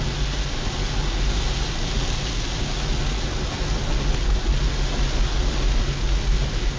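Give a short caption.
Heavy rain drumming on a moving car, heard from inside the cabin, over a steady low road and engine rumble.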